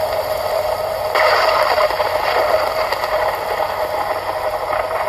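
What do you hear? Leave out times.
Hand-held hair dryer running with a steady whine over a rush of air, blowing fluid acrylic paint across a canvas.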